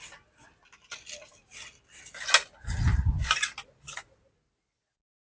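Light clicks and rubbing from a fishing rod being handled, with a dull thump about two and a half seconds in. The sound cuts out completely about a second before the end.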